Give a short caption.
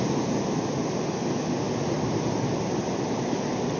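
Suru River's fast, muddy rapids rushing steadily below a footbridge, a constant deep roar of water.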